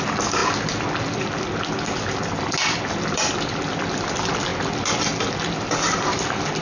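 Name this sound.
stew simmering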